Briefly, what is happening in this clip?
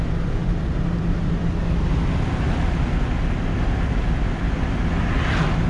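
Inside the cab of a 2017 Ford F-550, its 6.7 L Power Stroke V8 turbo-diesel cruising while towing a loaded gooseneck trailer, with road and tyre noise: a steady low drone.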